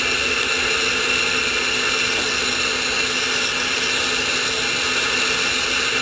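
Metre-gauge steam locomotive working uphill, heard from just behind it: a loud, steady rushing noise of its exhaust and running gear, without distinct beats.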